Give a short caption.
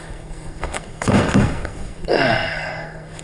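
Three-month-old baby vocalising.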